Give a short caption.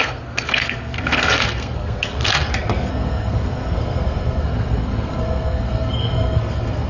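Fish oil softgels rattling and clicking in a plastic bottle as they are shaken out.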